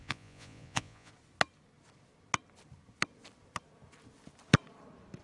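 A football being struck repeatedly, about nine sharp thuds roughly two-thirds of a second apart, the loudest about four and a half seconds in.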